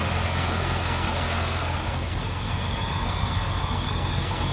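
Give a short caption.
Semi truck's engine running steadily as it drives through a flooded street, with water spraying off the tyres and heavy rain on the cab.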